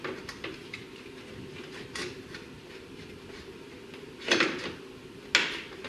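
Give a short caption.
Scattered light clicks and knocks of plastic and metal parts being handled while the cooling fan assembly is seated against the new radiator.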